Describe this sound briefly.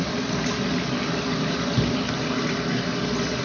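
Waterfall bathroom sink faucet running steadily, its open sheet of water splashing into the sink basin.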